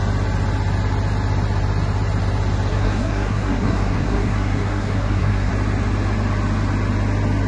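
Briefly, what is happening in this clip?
Diesel engine of a Wirtgen W 100 F cold milling machine running steadily.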